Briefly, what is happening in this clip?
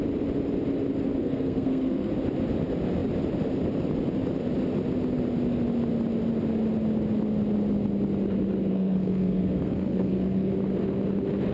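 Car engine and road noise while driving, heard loud and steady.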